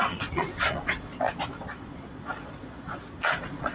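Breathless panting and gasping laughter from boys winded by play-wrestling: a run of short, quick breaths that fade out, then one louder gasp near the end.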